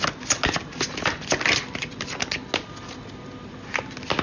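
A tarot deck being shuffled by hand: a run of irregular, sharp card slaps and riffles, which pause for about a second and start again near the end.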